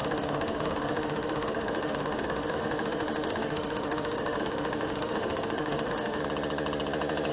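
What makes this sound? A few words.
chainsaw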